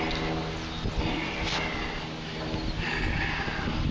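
Rustling and low thumps as a freshly caught channel catfish is handled and lifted off the grass, over a steady low hum.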